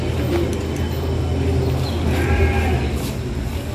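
A single short bleat about two and a half seconds in, over a steady low hum.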